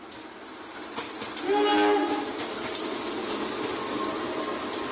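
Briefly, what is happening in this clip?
KAI CC203 diesel-electric locomotive passing with a train of passenger coaches.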